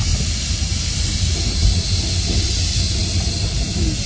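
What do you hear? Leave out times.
Steady hiss of steam from a 15-inch-gauge steam locomotive, heard from inside a carriage over a low rumble.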